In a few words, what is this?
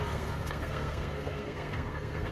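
jeep engine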